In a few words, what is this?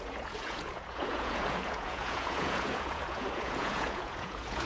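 river water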